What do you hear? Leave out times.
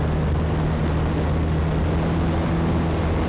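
An RC powered glider's motor and propeller running steadily, heard from a camera on board the model, with wind rushing over the microphone.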